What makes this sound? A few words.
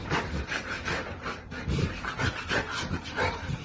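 dog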